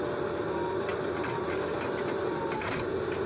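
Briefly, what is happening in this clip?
JCB 3DX Super backhoe loader running under load as its backhoe arm works a big log: a steady diesel engine note with a hydraulic whine that wavers up and down in pitch as the arm moves. A few sharp knocks of the bucket against the log come through along the way.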